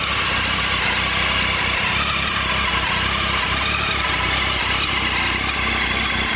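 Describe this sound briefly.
Triumph Tiger 800 XRT's inline three-cylinder engine idling steadily.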